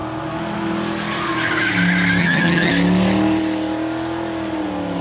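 Car drifting in tight circles around a cone: the engine held at high revs with its pitch wavering as the throttle is worked, under squealing tyres that are loudest about halfway through.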